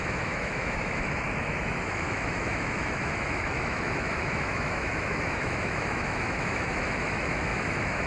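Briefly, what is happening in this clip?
Rushing river water.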